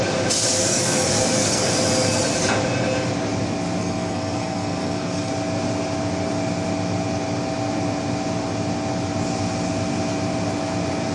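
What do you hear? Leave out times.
Inside an MTR M-Train subway car.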